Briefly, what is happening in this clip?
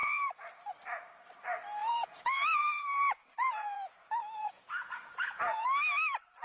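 Nova Scotia duck tolling retriever giving a rapid string of high-pitched, rising-and-falling yelps and whines, over and over: the excited 'toller scream' of a worked-up dog eager to go.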